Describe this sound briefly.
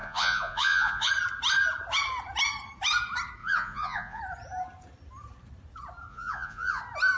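Husky puppies whining and yipping. There are high-pitched runs of quick yips, with longer whines between them that rise and fall in pitch.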